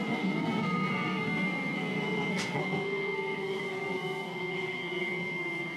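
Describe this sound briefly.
JR Kyushu 303 series electric train heard from inside a motor car.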